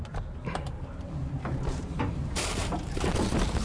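Knocks and rustling as a person climbs up into a semi-truck cab through the open door: a sharp knock at the start and a longer rustle about two and a half seconds in, over a steady low rumble.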